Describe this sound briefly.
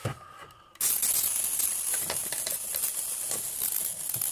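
Leak-detector bubble solution being sprayed onto a car's air-conditioning condenser to look for a refrigerant leak: rustling and handling noises first.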